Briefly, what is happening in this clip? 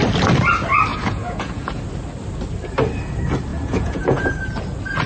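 Dry coconut palm frond stalks being gathered and stacked by hand: a run of irregular hollow wooden knocks and clatters with dry rustling.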